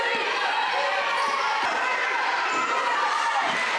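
A basketball being dribbled on a hardwood gym court, with the voices of players and spectators calling out over it.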